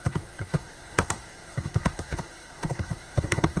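Computer keyboard typing: a run of irregular, quick key clicks as a short phrase is typed.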